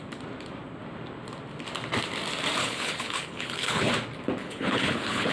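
Clear plastic packaging on a new shirt crinkling and rustling as the wrapped clothes are handled and set down. It comes in uneven bursts starting about two seconds in.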